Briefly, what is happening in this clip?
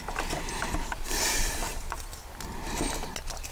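Sharp plastic clicks and knocks as a small folding gas-canister stand is opened out and a metal gas canister is handled.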